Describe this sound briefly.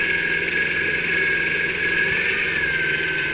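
Kubota B7000 compact tractor's two-cylinder diesel engine running steadily under way.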